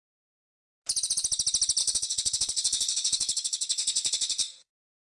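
Cililin singing one fast, high, rattling trill of about a dozen notes a second. It starts about a second in and lasts nearly four seconds.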